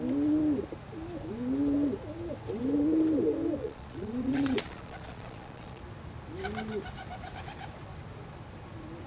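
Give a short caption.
Domestic pigeons cooing, several overlapping.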